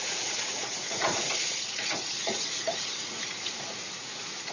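Shredded vegetables stir-frying on a high gas flame in a nonstick frying pan: a steady sizzle, with a wooden spatula stirring and knocking against the pan now and then.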